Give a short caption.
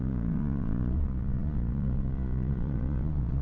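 BMW F80 M3's twin-turbo inline-six heard from inside the cabin, accelerating hard over road noise.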